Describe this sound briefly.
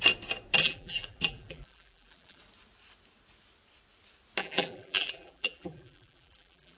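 Small metal revolver parts clinking and scraping in a dish as they are scrubbed with a brush, a quick run of ringing clinks.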